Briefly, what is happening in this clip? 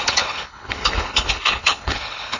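Hex wrench clinking and scraping on the disc brake caliper's mounting bolts as they are tightened, a scattered series of small sharp metallic clicks with handling noise.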